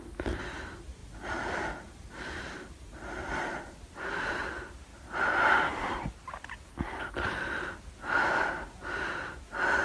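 A person breathing hard and rhythmically from mountain running, a rough rushing breath a bit less than once a second.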